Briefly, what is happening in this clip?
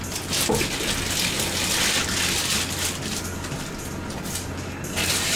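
Clear plastic wrapping around a baseball bat rustling and crinkling as the bat is handled and lifted.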